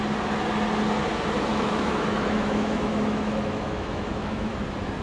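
Steady mechanical hum of a Dubai Metro train standing at a station, with a constant low tone in it.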